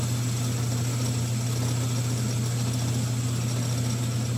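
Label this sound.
metal lathe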